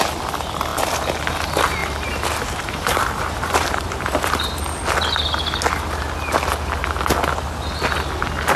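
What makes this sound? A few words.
footsteps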